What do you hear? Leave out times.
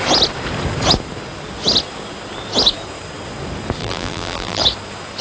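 Dog yapping over and over.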